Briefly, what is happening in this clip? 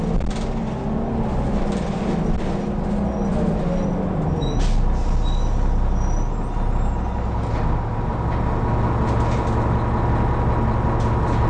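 1996 Orion V transit bus idling at a stop.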